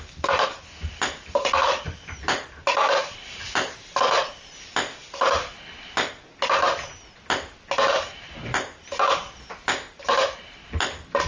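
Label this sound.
ping pong ball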